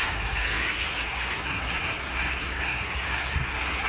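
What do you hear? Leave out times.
Continuous, dense din of hundreds of birds calling as a mixed roost of jackdaws, glossy ibises, cattle egrets and egrets comes in to sleep, over a low rumble.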